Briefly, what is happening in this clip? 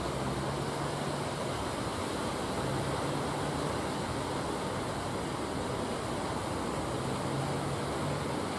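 Steady rush of surf breaking along the beach, with the low drone of a wooden fishing boat's engine coming and going underneath.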